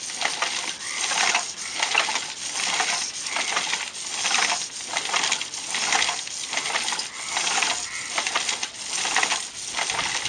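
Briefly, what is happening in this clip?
Abrasive pad rasping against a black lacquered vessel spinning on a hand-driven wooden lathe.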